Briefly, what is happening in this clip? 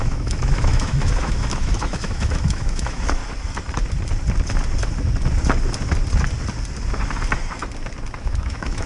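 Mountain bike descending a rough, rocky trail: a continuous low rumble of tyres over rock and dirt with dense, irregular clattering from the chain and frame as the bike hits the bumps.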